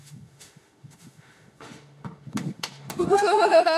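A person laughing loudly in a drawn-out, high-pitched laugh starting about three seconds in, after a quiet stretch with a few faint knocks.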